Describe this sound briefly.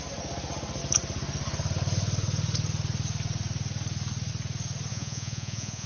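A motorbike engine passing by.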